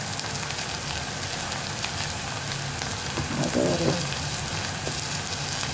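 Onion and tomato masala frying in oil in a steel pan: a steady sizzle with light crackles, as the masala sautés.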